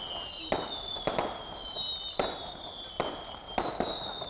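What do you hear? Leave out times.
Fireworks display.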